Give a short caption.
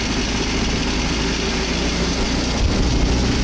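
Go-kart engine running steadily as the kart is driven, loud and close, mixed with a constant rush of road and wind noise.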